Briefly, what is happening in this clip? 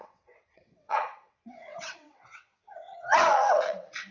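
A dog barking in quick repeated barks.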